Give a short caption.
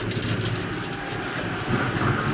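Gloved hands handling metal parts at a Jeep's rear brake backing plate: scattered light clicks and rustling.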